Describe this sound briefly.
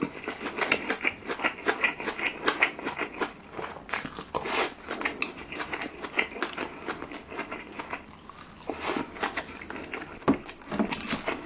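Close-miked chewing of a mouthful of rice wrapped in roasted seaweed, with cabbage kimchi: wet crunching and dense crackling mouth sounds.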